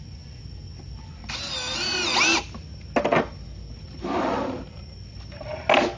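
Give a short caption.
Cordless drill driving a screw through a concealed hinge into a plywood cabinet door.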